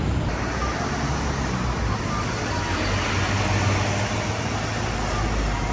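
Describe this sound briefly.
City road traffic: cars and other vehicles passing, a continuous hum of engines and tyres.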